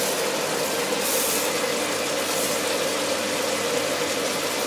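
Chicken adobo sizzling gently in a wok, under a steady hum.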